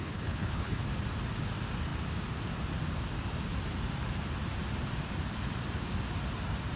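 The Rhine Falls, a large waterfall, giving a steady, even rush of falling and churning water, heaviest in the low range.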